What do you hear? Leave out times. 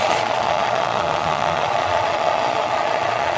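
A hickory axe handle being worn down: a rough, hissing scrape of wood being abraded over the steady drone of a small running machine.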